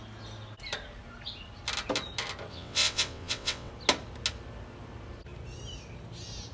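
A quick run of sharp clicks and taps, about a dozen over two and a half seconds, from a wooden deck baluster being set against the top rail and clamped in place. A bird chirps twice near the end.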